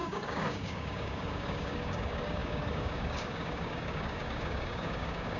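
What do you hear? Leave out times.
Two thumps.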